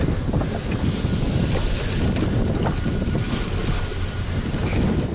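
Wind buffeting the microphone over a fishing boat's steady low engine hum and the wash of rough sea.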